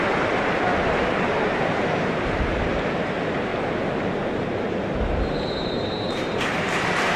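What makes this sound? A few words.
crowd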